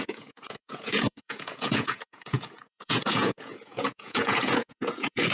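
Brown wrapping paper on a parcel rustling and crinkling by hand in irregular bursts as it is unwrapped.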